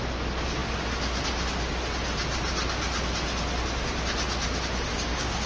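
Paintbrush bristles scrubbing oil paint onto canvas: a run of faint, quick scratchy strokes over a steady hiss and low hum.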